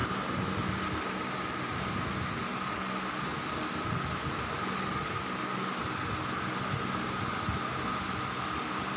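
Steady mechanical hum and hiss with a thin, constant high whine, like a running fan or appliance; the sound cuts out briefly near the end.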